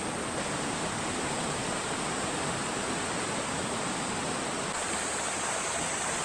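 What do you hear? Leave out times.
Mountain stream rushing and splashing over rocks in small cascades, a steady, loud sound of running water.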